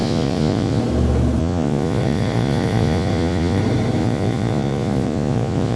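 Steady low electrical or mechanical hum, with a faint hiss above it.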